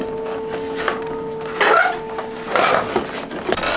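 A steady machine hum stops about two seconds in. Three short clattering knocks follow as a leather hiking boot and its sole are handled on the metal bed of a shoe sole press.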